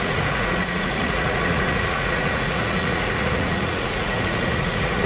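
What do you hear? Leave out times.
Farm tractor's engine running steadily under load while it pulls a boom sprayer, a constant pitched drone.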